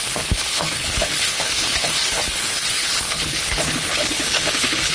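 Carrot strips, onion, garlic and ginger sizzling in hot oil in a frying pan as they are stirred. There is a steady hiss, with scattered scrapes and clacks of the utensil against the pan.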